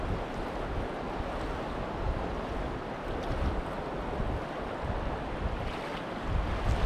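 Fast-flowing river water rushing steadily, the Snowy River running high with snowmelt, with wind buffeting the microphone in low gusts that grow stronger near the end.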